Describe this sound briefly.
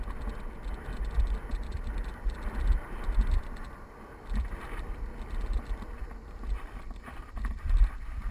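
Mountain bike ridden along a dry dirt trail, heard from the rider's camera.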